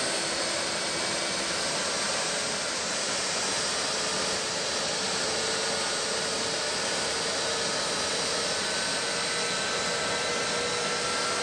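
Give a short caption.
Jet dragster turbine engines running at the starting line.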